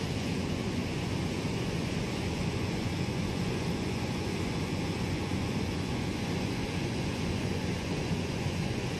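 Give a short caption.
A ferry's engines droning steadily at cruising speed, with the rushing of water from its wake.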